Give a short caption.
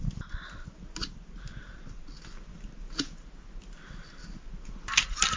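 Animal calls.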